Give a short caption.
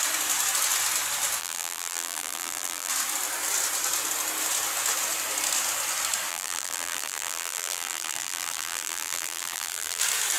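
KATO N-scale 381-series model train running along the layout track: a steady, high hissing rattle of small wheels on the rails, with the faint hum of the motor car.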